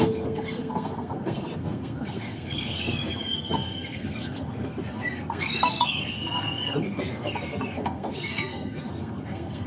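Birds chirping in the background in short gliding calls, over the steady rub of an oil pastel on paper. Just after the start comes a sharp knock with a brief ringing tone.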